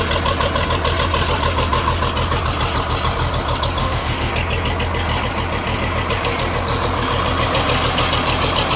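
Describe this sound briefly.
Farm tractor engine running steadily at low speed, heard from the driver's seat, with a strong low hum and an even firing beat.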